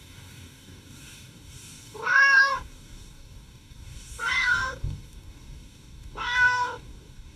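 A brown-tabby-and-white cat meows three times, two seconds or so apart. Each meow is a clear, drawn-out call lasting about half a second: chatty meows aimed at a person it knows.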